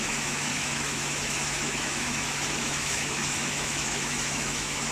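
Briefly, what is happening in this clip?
Aquarium water noise: a steady rush and bubbling of filter and aeration water, in several takes broken by brief fades to silence.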